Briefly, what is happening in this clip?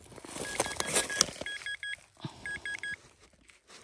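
Metal detector giving clusters of short, repeated beeps on one steady pitch, the signal of a metal target under the coil. Bursts of rustling and scraping noise come between the beeps.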